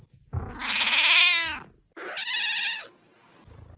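Domestic cat meowing twice: a long call that rises and then falls in pitch, followed by a shorter, wavering one.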